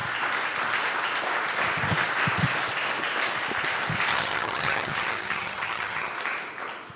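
Audience applauding: steady clapping from many hands that fades out over the last second or so.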